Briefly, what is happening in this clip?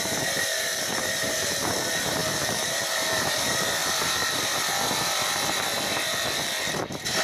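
Electric motor spinning a sanding disc while a block of rock salt is pressed against it: a steady grinding hiss with a whine that wavers as the pressure changes. The hiss eases off briefly a few times.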